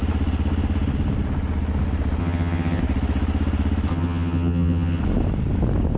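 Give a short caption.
Motorcycle engine running steadily while riding along a dirt track, heard from the rider's helmet.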